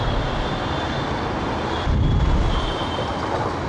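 Low, steady rumble of street traffic, swelling briefly about two seconds in.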